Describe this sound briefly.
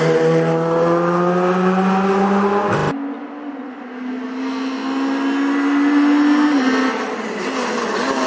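Rally cars at full throttle, engines revving hard with the pitch climbing and dropping back at each gear change.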